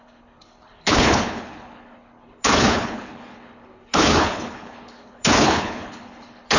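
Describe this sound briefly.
Semi-automatic 12-gauge shotgun firing eight shots.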